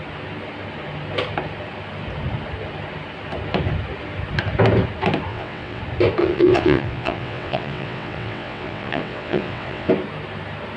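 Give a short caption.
Steel spoon tapping and scraping against a plastic food box as custard is spread over vermicelli.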